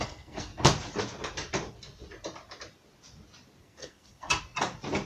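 Wooden interior door with a lever handle being opened and shut: a quick run of knocks and clicks, the loudest about a second in, then another cluster after a quieter stretch in the middle.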